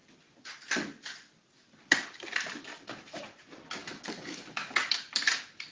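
Kittens playing on a hardwood floor: an irregular patter of scrabbling paws, taps and light thumps. There is a sharp knock a little over one and a half seconds in, and busier scuffling after it.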